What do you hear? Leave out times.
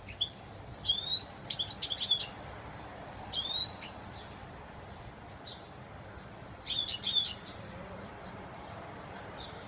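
European goldfinch twittering in short bursts of sharp, rising chirps.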